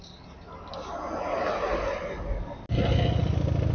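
A rushing engine-like noise swells over the first three seconds, then cuts abruptly to a Honda Beat ESP scooter's small single-cylinder engine idling with a fast, even pulse.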